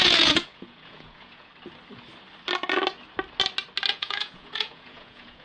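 Green plastic pop tube (corrugated fidget tube) pulled open with a loud whirring rush whose pitch falls steeply, lasting under a second. About two and a half seconds in comes a quick run of short clicks with a ringing edge, like the tube's ridges popping.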